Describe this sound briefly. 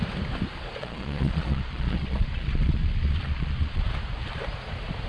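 Wind buffeting the microphone.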